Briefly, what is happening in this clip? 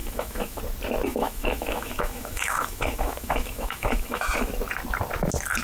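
Close-miked eating of a crepe cake with fresh cream: chewing and wet mouth sounds with frequent small clicks and smacks throughout.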